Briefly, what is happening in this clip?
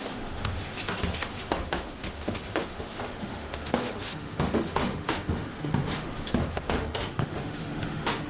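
Dough being worked by hand on a stainless-steel table: a metal scraper knocking against the steel as it cuts the dough, and pieces slapped down and rounded, in an irregular run of knocks and taps over a steady low hum.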